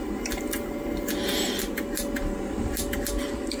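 Small scissors snipping frayed fibres off a jute string: a scatter of faint, quick snips.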